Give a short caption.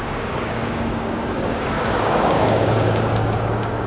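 Street traffic with a vehicle passing close by.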